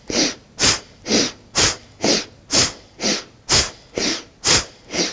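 A woman doing Bhastrika (bellows) breath: forceful inhales and exhales one after another, about two breaths a second, alternating stronger and weaker.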